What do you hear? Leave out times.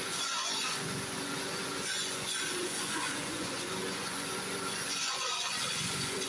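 Grass-chopper machines running steadily, driven by a small stationary engine.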